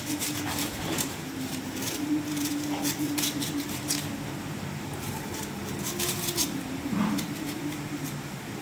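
Kitchen knife peeling the skin off a hand-held chayote squash: clusters of short, crisp cutting and scraping strokes, over a steady low hum.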